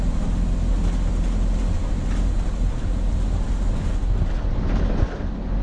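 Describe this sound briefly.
1982 Chevrolet Blue Bird school bus's 366 V8 engine running steadily at cruising speed, heard from inside the cab along with road and body noise.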